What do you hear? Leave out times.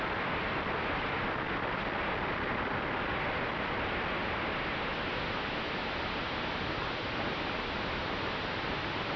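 Steady loud rush of wind over the onboard camera beneath a flying E-flite A-10 Thunderbolt II RC jet, mixed with the running of its 64 mm electric ducted fans, with a faint steady tone under the rush.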